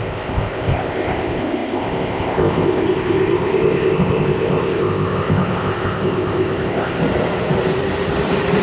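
Seibu 20000 series electric train accelerating away from the platform. Its inverter-driven traction motors whine in several tones that climb steadily in pitch, over wheel and rail rumble that grows louder as it gathers speed.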